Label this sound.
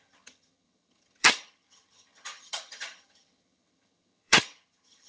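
airsoft gun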